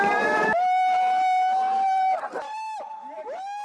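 Water-slide riders screaming: a rising yell over rushing water, then, after a sudden cut, a long high held scream of about a second and a half and further screams that rise at the start and drop away at the end.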